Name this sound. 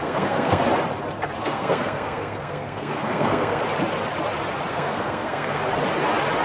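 ocean waves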